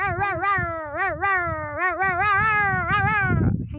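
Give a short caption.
A person imitating a dog howling: a long, wavering, yelping vocal howl.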